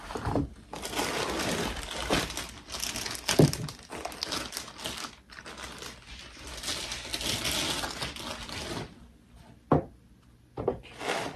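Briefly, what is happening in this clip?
Tissue paper and plastic wrapping crinkling and rustling almost without a break as a sneaker is unpacked from its shoebox.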